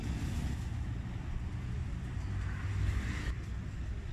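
Street traffic noise: a steady low rumble of road vehicles, with a brighter hiss that swells and then cuts off suddenly about three and a half seconds in.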